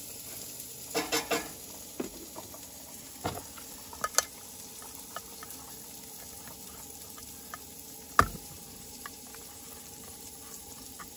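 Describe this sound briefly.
Hook-type can opener on a folding multi-tool levered around the rim of a steel can: irregular clicks and short scrapes as the blade bites and pries through the lid.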